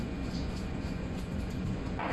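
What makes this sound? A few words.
fish scaler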